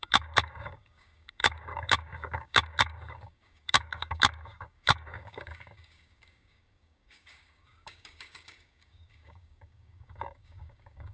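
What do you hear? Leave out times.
Paintball markers firing in several bursts of rapid sharp pops, over a steady low rumble.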